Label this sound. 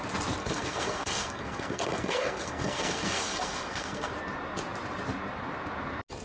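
zipper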